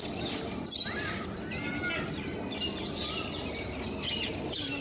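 Birds chirping and calling repeatedly in short high notes, with a louder, fuller call about two seconds in, over steady background noise.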